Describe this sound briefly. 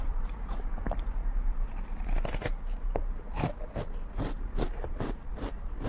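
Frozen matcha ice crunching close to a clip-on microphone: ice being chewed and wooden chopsticks scraping chunks off the frozen block, as a dense run of many sharp crunches and clicks.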